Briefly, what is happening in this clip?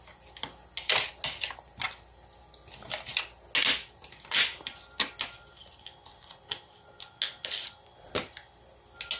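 Toy letters, numbers and plastic tile frames being handled and set down on a hard board.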